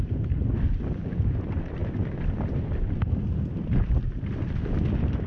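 Wind buffeting the microphone of a helmet-mounted camera on a downhill mountain bike, over a steady rushing noise of the tyres on the dirt trail. Many short knocks and clatters come from the bike jolting over bumps.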